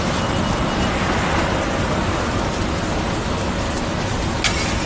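Steady noisy background of a street food stall, with one sharp click near the end.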